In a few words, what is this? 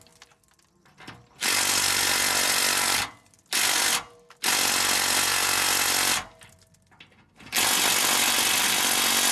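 impact wrench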